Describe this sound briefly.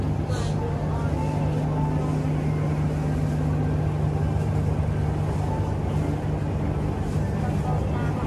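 Supermarket ambience: a steady low hum with faint background voices.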